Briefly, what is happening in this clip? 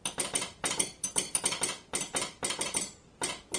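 A metal spoon tapped rapidly against a table knife, imitating a railway telegraph sounder: sharp metallic clicks in quick groups with short pauses between them, sending Morse-style telegraph code of the Mexican railways.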